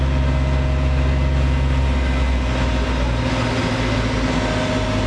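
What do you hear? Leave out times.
Shotcrete spraying rig's engine running steadily under load, with the hiss of wet concrete blasting from the nozzle onto the wall.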